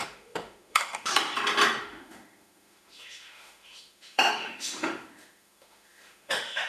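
Dishes clinking and clattering as they are lifted out of a dishwasher rack and set down on a counter, in several separate bursts with short pauses between.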